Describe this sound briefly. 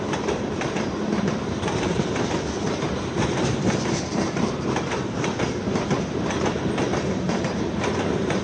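Freight cars of a passing train, boxcars and tank cars, rolling by with their steel wheels clicking and clattering steadily over the rails.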